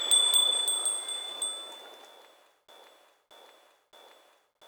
Goats at Santorini, Grecja - (54) XY Goats bells and coughing
XY stereo recording of a herd of goats with bells, with one.... coughing or having hiccups.
ZoomH2n